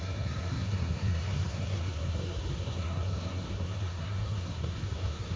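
Sapphire Scientific diesel water heater running at full flow: a steady low engine-like hum under the even hiss of a jet of hot water and steam from a hose nozzle.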